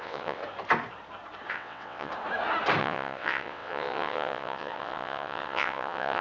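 A door shuts with a sharp knock about a second in, and a heavier thump follows about two seconds later. Studio audience laughter builds and carries on after them.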